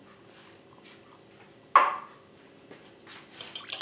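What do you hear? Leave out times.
Light taps of kitchenware on a cut-glass mixing bowl.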